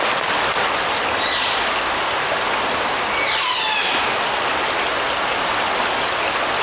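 Distant bull elk bugle: one faint, high whistling call that falls in pitch, about halfway through, over a steady quiet forest hiss. A couple of soft ticks come near the start.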